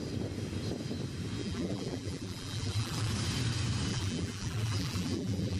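Double-stack container cars of a BNSF freight train rolling past, a steady rumble of steel wheels on rail with a rushing noise above it.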